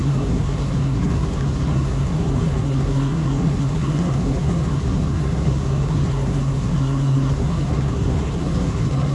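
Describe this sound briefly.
Helicopter in flight: the steady, unbroken drone of its rotor and engine, with a strong low hum throughout.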